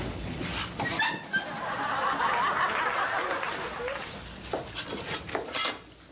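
Studio audience laughing for a few seconds, with a few sharp knocks and taps around it.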